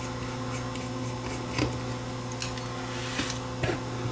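About four light, scattered clicks of a small screwdriver working on the little switch circuit board of an opened Sony Walkman WM10 cassette player, over a steady low hum.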